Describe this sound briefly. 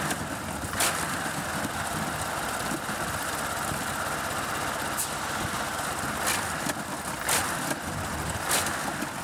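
BMW Brutus's 46.9-litre water-cooled BMW V12 aero engine running while stationary, a loud steady rumble broken by about ten sharp cracks.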